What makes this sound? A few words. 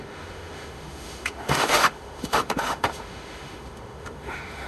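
trowel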